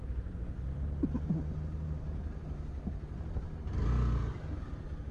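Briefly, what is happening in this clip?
Hero XPulse single-cylinder motorcycle engine running steadily at low speed and idle as the bike rolls to a stop.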